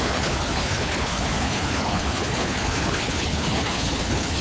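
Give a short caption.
Rhine Falls, a large waterfall on the Rhine: a steady, loud rush of falling water with no let-up.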